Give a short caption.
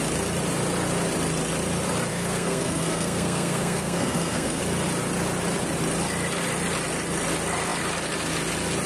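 Homemade grass chopper driven by a small engine, running steadily at speed while leafy branches and dry stalks are fed in and shredded by its blades, which are cut from used brush-cutter blades.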